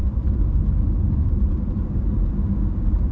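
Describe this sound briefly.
Car driving along, a steady low rumble of road and engine noise.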